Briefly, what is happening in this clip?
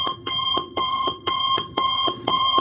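Alarm clock beeping.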